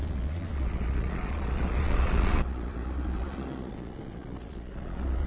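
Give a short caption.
Heavy diesel engine of earth-moving machinery running under load.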